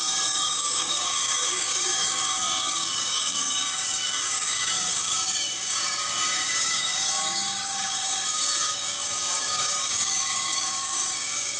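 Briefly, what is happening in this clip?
A steady high hiss throughout, with faint scraping and small clicks of hand work on a metal electrical outlet box.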